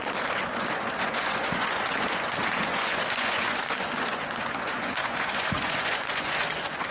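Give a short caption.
Steady rain pattering: a dense hiss made of many small drop impacts.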